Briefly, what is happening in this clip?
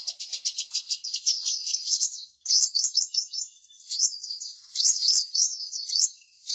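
Sunbird singing: a long run of rapid, high-pitched chirps and fast twittering trills, note after note.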